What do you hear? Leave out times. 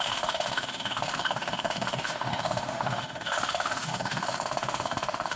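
Scroll saw running steadily, its fine reciprocating blade cutting through plywood: a continuous buzzing saw noise over a low motor hum.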